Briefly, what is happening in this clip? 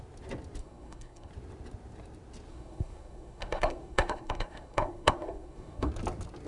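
A Phillips screwdriver loosening screws in the stainless steel back panel of a Quick Mill Pathfinder espresso machine: irregular light clicks and ticks of the tool in the screw heads and against the metal.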